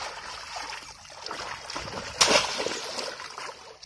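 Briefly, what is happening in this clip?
Water splashing and sloshing as a bamboo polo fish trap is hauled up and slammed back down into shallow, weedy water.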